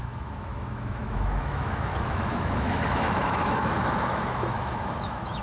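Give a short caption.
Distant children's voices calling across a ball field.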